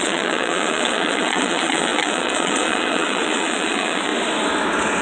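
Duck sizzling as it roasts in the oven over charcoal: a steady hiss with a few sharp crackles in the middle.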